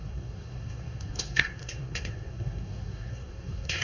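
A raw egg being broken into a mixing bowl of minced chicken and spices: a few faint clicks of shell, and a soft squish as the egg lands on the mix.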